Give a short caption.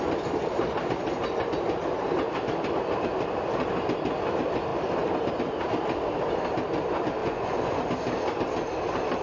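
A 2 ft 6 in narrow gauge train, Garratt steam locomotive G42 and its carriages, passing close by with its wheels clattering over the rail joints.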